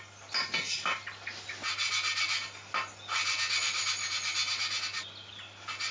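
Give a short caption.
Small-engine valve being hand-lapped into its seat with grinding paste.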